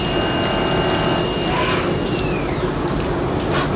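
CNC milling machine cutting a part held in a rotary-axis chuck under flood coolant: coolant splashing against the part and enclosure over a steady high whine that glides down in pitch a little past halfway through. Two short clicks, one near the middle and one near the end.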